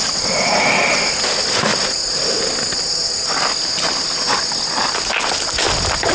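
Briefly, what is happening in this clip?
Insects calling steadily in a high pitch, over scattered knocks and clacks of tent poles and the rustle of tent fabric as a tent is taken down.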